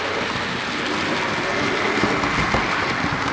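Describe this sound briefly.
Model railway train of locomotive and coaches running along the track past the camera: a steady rumble with rapid, irregular clicking of the wheels over the rail.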